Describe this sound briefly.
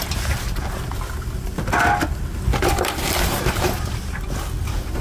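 Groceries being unpacked from insulated delivery bags: the bags' foil-lined fabric and plastic grocery sacks rustling, with scattered knocks as items are set down on concrete.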